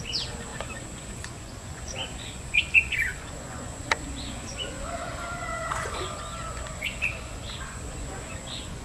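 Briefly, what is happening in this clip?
Red-whiskered bulbuls calling with many short, sharp chirps scattered throughout.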